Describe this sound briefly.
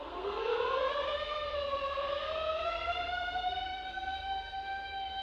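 Fire truck's mechanical siren winding down.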